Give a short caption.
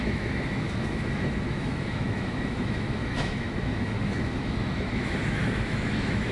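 Tokaido Shinkansen bullet train running at high speed, heard from inside the passenger cabin: a steady, loud rumble with a thin high whine above it.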